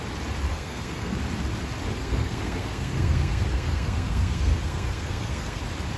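Steady rain falling, with a low rumble of thunder swelling about halfway through and fading again.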